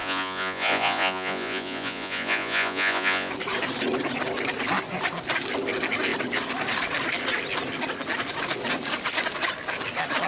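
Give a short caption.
A flock of mallard ducks quacking and chattering continuously as they feed.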